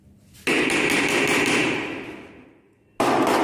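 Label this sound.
hammer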